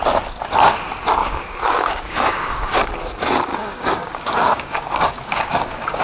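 Footsteps crunching on loose desert gravel, about two steps a second, as people walk up a dry wash.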